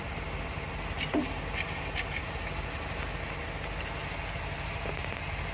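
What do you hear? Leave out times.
Steady low engine rumble, like a machine idling, with a few sharp knocks from hands working among parts.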